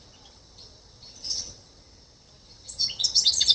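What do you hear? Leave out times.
Silver goldfinch × canary mule singing.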